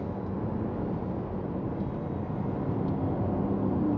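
In-cabin sound of a Mitsubishi Outlander PHEV's 2.4-litre four-cylinder petrol engine running under acceleration in Power drive mode, over tyre and road noise. The steady low drone grows a little louder near the end as the engine revs rise.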